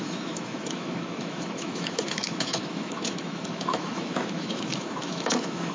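Keys of an 82-key Ajazz mechanical keyboard being pressed and handled: scattered clicks, a quick cluster about two seconds in and one louder click near the end, over a steady background hiss.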